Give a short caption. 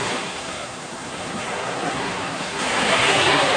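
Ocean surf: waves washing in.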